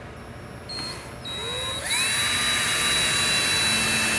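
Power drill-driver driving a screw through a wooden board: the motor starts with a short, slow spin, then winds up in a rising whine and runs steadily as the screw goes in.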